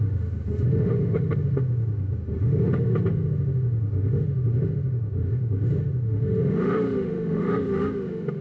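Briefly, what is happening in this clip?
Mercedes-Benz S400d diesel driven hard, its engine note overlaid by a retrofitted active sound generator (exhaust actuator plus in-cabin RSE) playing a scratchy V8-style sound file in Sport mode. The pitch rises and falls over and over during the first part, drops back.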